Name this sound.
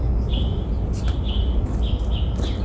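bird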